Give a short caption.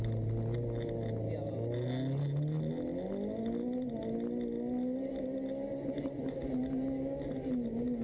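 Honda Civic rally car's B16B 1.6-litre four-cylinder VTEC engine heard from inside the cabin, revving up and dropping back over and over through gear changes and lifts as the car is driven flat out.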